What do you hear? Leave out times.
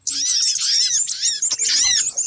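Dense, busy chatter of many overlapping high-pitched sunbird chirps and twitters.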